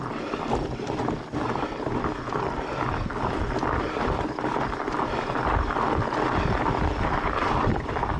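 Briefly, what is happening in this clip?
Fat bike's 4.8-inch tyres crunching over loose, rocky dirt as it is ridden uphill, with scattered small clicks and knocks. Wind buffets the microphone in irregular low gusts.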